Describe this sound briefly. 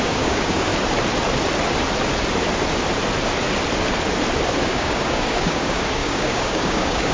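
Steady, even rush of a waterfall and stream.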